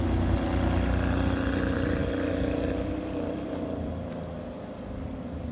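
Ferrari 599 GTB Fiorano's V12 running at low revs as the car rolls slowly away. The sound is steady and then fades over the last few seconds.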